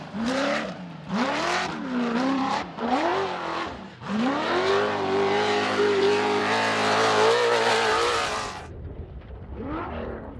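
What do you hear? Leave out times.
Class 1 off-road race buggies' engines revving hard through dirt turns, the pitch climbing and dropping again and again as the throttle is lifted and reapplied, with longer runs held at high revs.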